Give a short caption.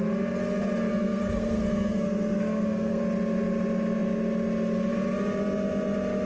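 FPV quadcopter's motors and propellers whining in a steady buzz as it flies low and fast, the pitch shifting slightly with the throttle.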